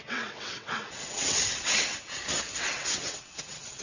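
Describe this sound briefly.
A person breathing hard and fast close to the microphone, with rustling of dry grass.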